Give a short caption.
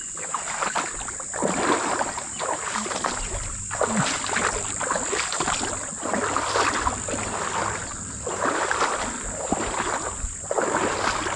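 Footsteps wading through shallow water over a muddy bottom: a slosh and splash with each stride, in a steady walking rhythm.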